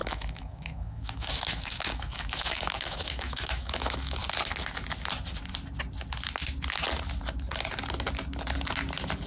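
Small clear plastic baggie crinkling and crackling in the hands as it is opened, an irregular run of sharp crackles.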